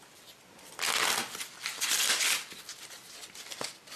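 A deck of Bicycle playing cards being shuffled by hand: two short bursts of riffling about a second apart.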